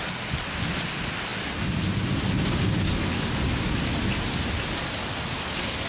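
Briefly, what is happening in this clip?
Rain falling steadily in a thunderstorm.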